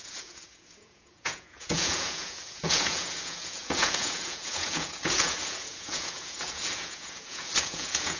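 Hands rummaging through a cardboard box full of foam packing peanuts: a continuous rustling, crunching clatter of the loose foam pieces, starting about one and a half seconds in after a quieter start.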